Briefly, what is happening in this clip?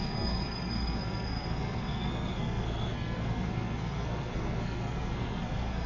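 JR West 221 series electric train running at speed, heard from inside the passenger car: a steady rumble of wheels and running gear on the track.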